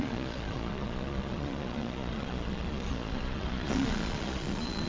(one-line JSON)
{"title": "Cl., Bogotá, Colombia - Laundry, Gilmar Neighborhood", "date": "2021-05-24 03:00:00", "description": "moderately noisy soundscape. This neighborhood of the city is busy and there is a great variety of stores, the sound of the steam machine of the laundry is very outstanding, there is the presence of some cars, and children's voices.", "latitude": "4.74", "longitude": "-74.06", "altitude": "2560", "timezone": "America/Bogota"}